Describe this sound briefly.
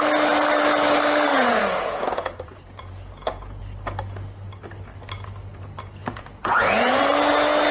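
Electric hand mixer beating cake batter in a glass bowl.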